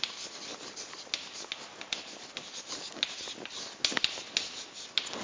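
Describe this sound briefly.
Chalk writing on a blackboard.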